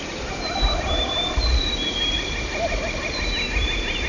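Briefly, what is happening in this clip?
Wild turkeys calling from their roost.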